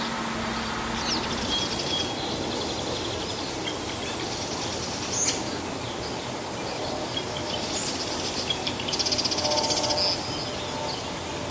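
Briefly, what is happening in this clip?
Small birds chirping faintly now and then over a soft background.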